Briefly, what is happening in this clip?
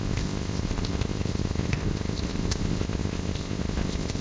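Steady hiss and low hum from a trail camera's microphone.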